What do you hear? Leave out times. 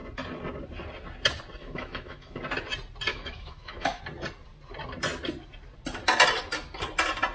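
Stiff steel wire being fished through a hole in a Subaru WRX's firewall, scraping and clicking against the sheet metal in irregular bursts as it snags inside.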